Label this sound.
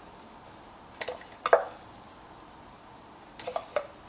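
kitchenware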